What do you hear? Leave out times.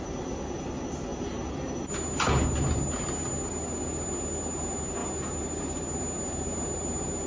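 Tumble dryer running steadily in the background with a faint high whine.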